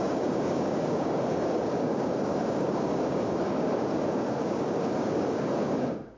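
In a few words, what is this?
balloon burner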